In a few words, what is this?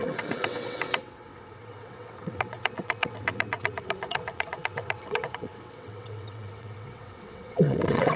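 scuba regulator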